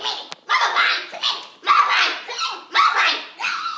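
A child barking like a dog: a quick string of short, high yapping barks, about two a second.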